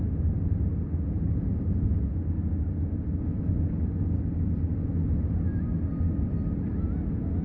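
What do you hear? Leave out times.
Steady drone of engine and tyre noise heard inside a car's cabin while driving at highway speed.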